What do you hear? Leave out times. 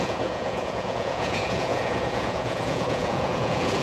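Running noise of an express train at speed heard from inside a passenger coach: a steady rumble of wheels on the rails.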